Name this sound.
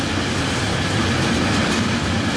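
freight train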